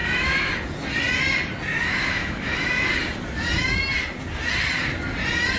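An animal calling in short, harsh, repeated calls, about one a second, over steady wind noise.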